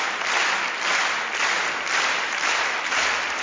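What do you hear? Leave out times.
Concert hall audience applauding.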